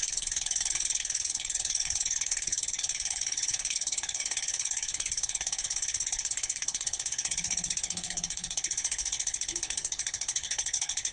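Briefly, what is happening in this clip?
Freehub ratchet of a 3T Accelero 40 Pro rear hub clicking as the wheel freewheels and spins down. It starts as a fast continuous buzz.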